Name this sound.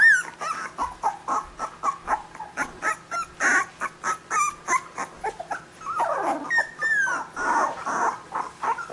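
puppy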